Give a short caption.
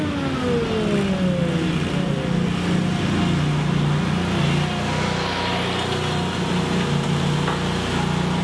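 Gas leaf blowers, a backpack blower and a Scag Windstorm ride-on blower, running steadily at high throttle.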